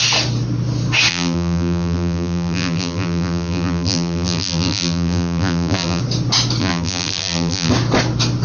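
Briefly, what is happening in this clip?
Springer spaniel sniffing hard at the floor.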